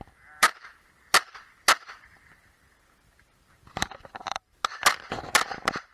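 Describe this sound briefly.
Pistol shots fired in a stage string: more than a dozen sharp reports, mostly in quick pairs, with short pauses between groups.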